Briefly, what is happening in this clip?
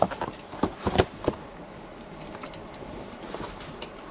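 Cardboard jigsaw-puzzle boxes knocking and sliding as they are pulled off a shelf and handled.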